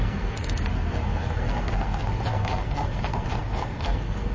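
Scattered clicks from a computer mouse, its buttons and scroll wheel, some in quick runs, over a low steady hum.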